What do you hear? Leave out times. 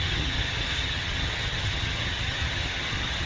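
Steady outdoor background noise.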